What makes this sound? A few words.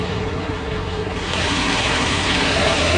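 outboard motor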